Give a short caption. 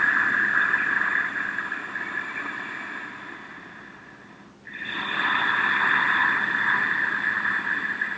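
A woman doing Ujjayi pranayama.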